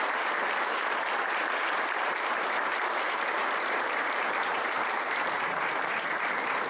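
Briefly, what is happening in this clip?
Audience applauding: dense, steady hand-clapping.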